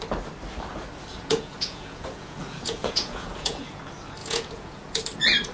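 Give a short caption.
Blue-and-yellow macaw chewing at a wooden block toy: irregular sharp clicks and cracks of beak on wood.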